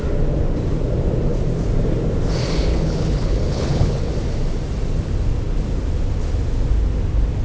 Sachsenhausen-Nord, Frankfurt am Main, Deutschland - Frankfurt, museum, private space
Inside a private flat of the museum in the morning time. The outside slightly windy morning atmosphere filling the silent room. In the distance bathroom noises.
soundmap d - social ambiences and topographic field recordings